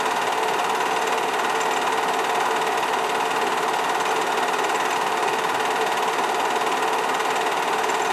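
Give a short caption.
8mm film projector running with a steady mechanical whir.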